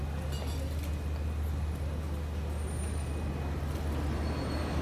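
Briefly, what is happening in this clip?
Ferry's engine running with a steady low hum that grows slightly louder as the boat berths.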